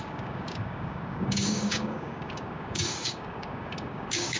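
Half-inch-drive click torque wrench with a socket on the lug nuts, set to 129 foot-pounds. It makes short bursts of metallic ratchet clicking, four of them about a second and a half apart, as each nut is tightened until the wrench clicks.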